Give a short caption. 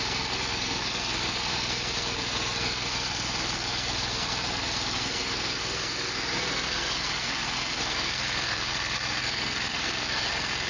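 High-compression diesel engine converted to run on woodgas, running steadily at a constant speed under load and driving a generator by belt.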